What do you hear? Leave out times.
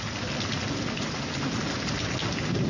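Heavy thunderstorm rain.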